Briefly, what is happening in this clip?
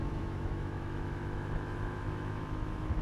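Hyosung 250cc V-twin motorcycle engine running on the road, heard from a camera mounted on the bike, with wind on the microphone.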